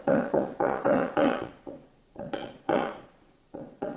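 A spoon stirring stiff icing in a bowl, knocking and scraping against the bowl in quick strokes, about three a second at first, then slower and fainter. The icing is still too firm to stir smoothly.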